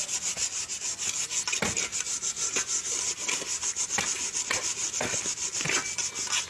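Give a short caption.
Machete chopping and shaving the husk of a young green coconut.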